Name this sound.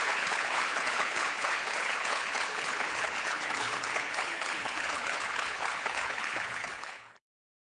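applause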